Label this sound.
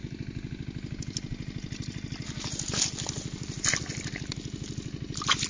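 pouring water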